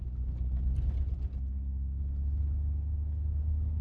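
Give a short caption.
Ford Ranger's 3.0 Power Stroke four-cylinder diesel pulling the pickup along, heard from inside the cab with a heavy low rumble of engine and road.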